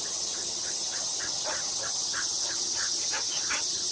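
A steady, high-pitched drone of insects, with a string of short chirps several times a second that grows stronger in the second half.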